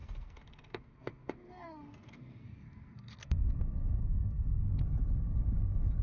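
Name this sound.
car engine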